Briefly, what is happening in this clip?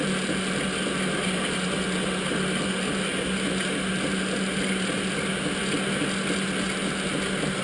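Electric go-kart driving at speed: a steady motor hum over the rumble of the kart on the track.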